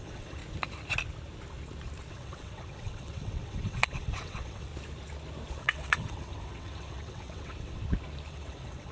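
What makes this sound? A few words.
mortar and pestle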